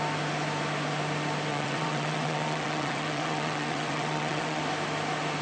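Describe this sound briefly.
Electric air blower running steadily, driving a jet of air up through a long tube: a rushing of air over a steady motor hum.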